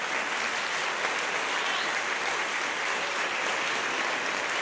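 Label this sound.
audience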